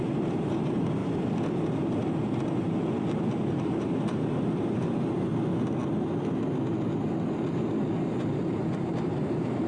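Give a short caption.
Steady cabin noise inside a Boeing 777-200ER in flight: the even drone of its Pratt & Whitney PW4074D turbofans and the airflow past the fuselage, with a steady hum underneath.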